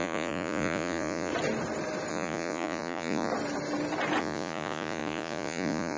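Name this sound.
diesel engine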